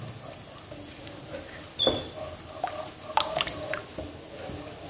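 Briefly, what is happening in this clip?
Spatula stirring mango pulp in a nonstick pan.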